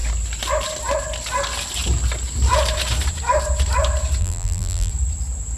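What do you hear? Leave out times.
Coconut-palm leaflets crackling and rustling as they are handled and woven by hand, with sharp dry clicks here and there. Behind it, an animal gives short pitched calls in small clusters of two or three, several times.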